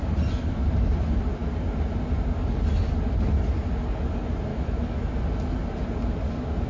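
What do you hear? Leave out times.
Scania N280UB CNG city bus under way, heard from inside the passenger cabin.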